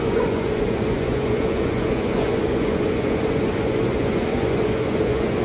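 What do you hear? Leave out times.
WAP-7 electric locomotive moving slowly with a steady hum and a constant droning tone.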